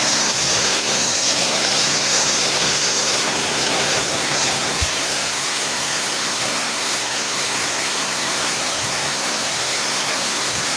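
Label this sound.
rain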